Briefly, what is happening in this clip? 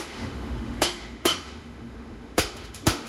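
Chain-driven LCD/LED TV screen splitting machine running with a loud, steady mechanical drone.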